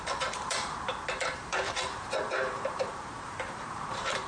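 Soapstone scratching on a metal mount as it is marked for cutting: a run of quick, irregular scrapes and ticks, thickest in the first two and a half seconds, with a few more near the end.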